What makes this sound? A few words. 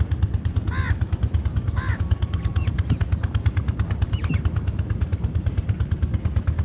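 bird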